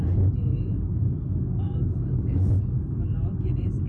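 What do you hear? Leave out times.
Steady low road and engine rumble of a moving car, heard from inside the cabin, with a voice faintly over it.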